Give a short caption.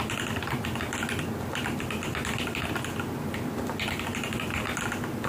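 Continuous fast typing on a custom mechanical keyboard with lubed and filmed Tealios v1 linear switches, a brass plate, an acrylic tray-mount case and PBT keycaps: a dense, unbroken run of keystrokes with no pauses. A faint steady hum lies underneath.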